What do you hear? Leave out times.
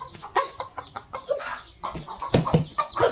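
Black hen clucking repeatedly as she walks, mixed with the thin high peeps of her chicks.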